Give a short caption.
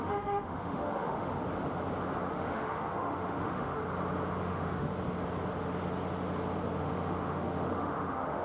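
Class 66 diesel-electric locomotive's two-stroke V12 engine running with a steady low drone as it hauls a loaded freight train past, with the noise of the wagons on the rails over it.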